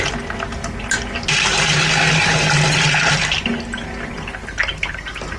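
Water gushing through a washing machine's solenoid fill valve, stopping and starting as the pressure switch is worked. The flow dies away just after the start, with a click about half a second in, then gushes again with a steady hum for about two seconds before cutting off.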